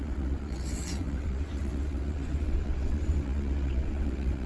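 Steady low rumble of road traffic, with a brief faint hiss about half a second in.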